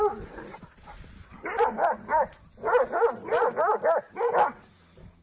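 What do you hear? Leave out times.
Kangal shepherd dogs alarm-barking in repeated bouts of several deep barks with short pauses between.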